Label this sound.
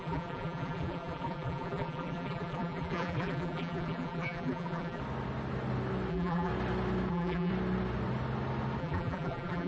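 crane engine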